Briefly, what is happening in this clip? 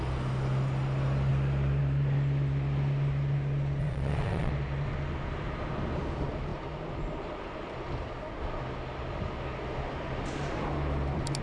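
City street traffic noise heard while riding an e-bike: a steady mix of car engines humming and tyre noise.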